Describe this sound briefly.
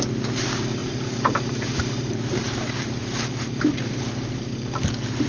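Boat engine running with a steady low hum.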